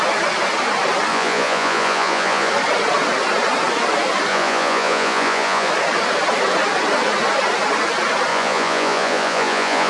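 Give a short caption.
Mountain river rushing: a steady, unbroken sound of flowing water.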